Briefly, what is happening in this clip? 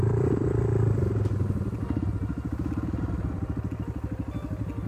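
Four-stroke single-cylinder trail motorcycle engine running under way.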